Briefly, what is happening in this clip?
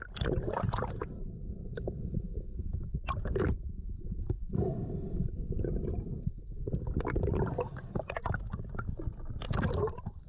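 Muffled underwater rumble and gurgling of water moving past a camera in its housing, broken by irregular swishes as a freediver kicks with long fins.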